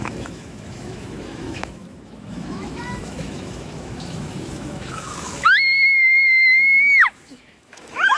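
Water from a playground sprinkler spraying and splashing. Nearly five and a half seconds in, a loud, high-pitched, steady squeal cuts in and holds for about a second and a half.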